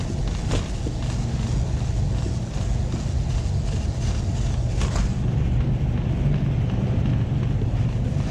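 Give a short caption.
Wire shopping cart rolling along a concrete warehouse-store floor with a steady low rumble and a few sharp metal clicks and rattles, over the murmur of other shoppers' voices.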